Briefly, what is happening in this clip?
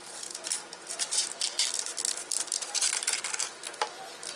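Scissors snipping paper, and paper sheets rustling and being handled on a wooden desktop: many sharp clicks and taps.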